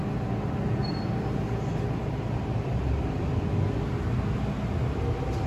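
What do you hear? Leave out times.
MTR Tsuen Wan Line M-train running between stations: a steady rumble of wheels on the track with faint steady tones from the running gear.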